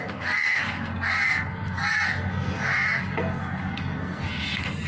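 A crow cawing five times in a row, about one call every 0.8 seconds, over a steady low hum.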